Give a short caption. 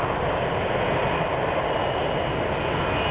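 F-35B's F135 jet engine and shaft-driven lift fan running at high power to hold the jet in a STOVL hover: loud, steady jet noise with faint thin whining tones above it.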